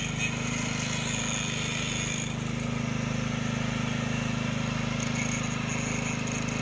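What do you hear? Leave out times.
Electric angle grinder cutting through the bolts of an excavator track shoe that have seized and will not come undone, a continuous grinding with a couple of brief lulls.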